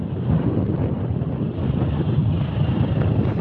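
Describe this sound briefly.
A small engine running steadily.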